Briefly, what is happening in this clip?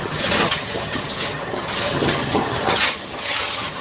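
Thin plastic bag rustling and crinkling in irregular bursts as it is handled and opened by hand.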